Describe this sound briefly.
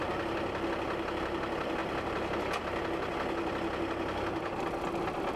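Heavy water-tanker truck engine idling steadily.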